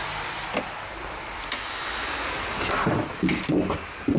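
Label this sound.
footsteps and door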